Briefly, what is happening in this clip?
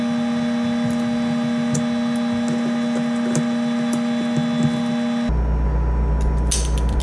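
Steady electrical hum with faint, scattered small clicks and taps as hands and a tool work parts out of an RC car's chassis.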